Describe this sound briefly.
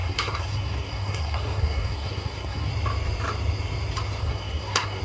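Metal spoons clicking now and then against ceramic plates while people eat, about eight light irregular clinks. Behind them a steady chorus of crickets and a low steady hum.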